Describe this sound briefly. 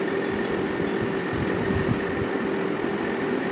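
A steady motor hum holding a constant mid-pitched tone and a fainter, higher whine.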